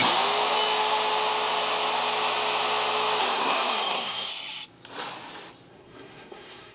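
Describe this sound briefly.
Router running and cutting a light pass across a wooden sanding drum, its high motor whine holding steady.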